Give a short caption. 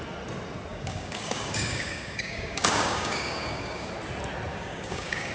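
Badminton play: racket strings striking the shuttlecock with sharp cracks.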